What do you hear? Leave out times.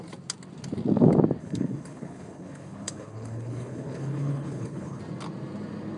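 Steady road and wind noise heard from inside a car driving through a dust storm.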